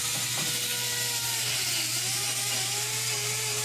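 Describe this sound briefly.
Electric hand grinder with a hoof-trimming disc cutting cow hoof horn.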